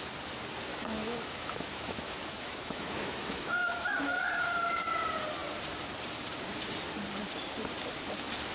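A rooster crowing once, about three seconds in: a few short notes run into one long, slowly falling call. It sounds faint against the quiet snowy background.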